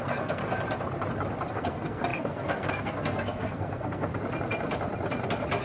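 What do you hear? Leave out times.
Excavator's diesel engine running under load as it spreads and levels fill soil.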